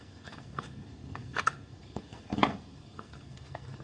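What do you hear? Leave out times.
Irregular small clicks and taps of metal nuts, a bolt and needle-nose pliers being handled against a plastic switch bracket while the nuts are threaded on.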